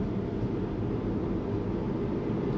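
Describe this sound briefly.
Tyre and road noise inside the cabin of a Tesla electric car pulling away and speeding up, a steady hum that grows slightly louder.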